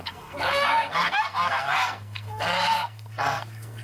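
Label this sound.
goose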